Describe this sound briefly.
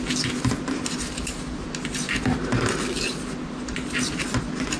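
Knitting needles faintly clicking and tapping against each other, with soft yarn rustling, as stitches are knitted one after another.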